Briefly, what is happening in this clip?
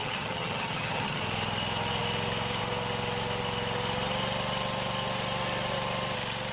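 Barreto stand-on track trencher's engine running steadily.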